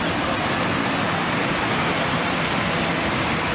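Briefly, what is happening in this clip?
City transit bus pulling away and driving off, its diesel engine and tyres giving a steady engine-and-road noise amid street traffic.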